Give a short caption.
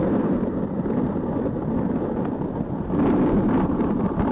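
Wind rushing over a helmet-mounted camera's microphone during a snowboard run, with the board scraping over the snow.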